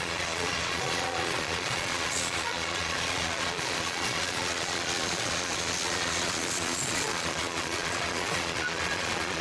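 Freight train's coal cars rolling past at speed: a steady, unbroken rumble and rush of steel wheels on the rails.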